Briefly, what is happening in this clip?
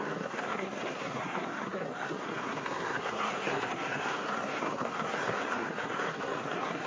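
Steady running noise of a diesel-hauled passenger train heard from an open carriage window: wheels on the rails and rushing air, holding an even level throughout.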